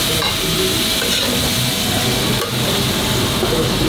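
Oil sizzling steadily in a large shallow steel pan, the start of frying tantuni, while a metal spoon stirs and scrapes through it. A few sharp clicks of the spoon against the pan come through.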